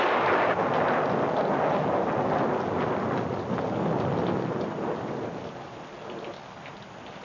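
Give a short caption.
Thunder in a rainstorm.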